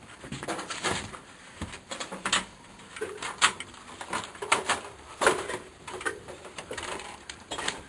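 Irregular knocks and clanks from climbing an aluminium extension ladder, feet and hands striking its rungs and rails, the loudest clank a little past halfway.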